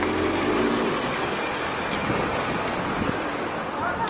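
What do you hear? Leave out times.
A car driving past close by.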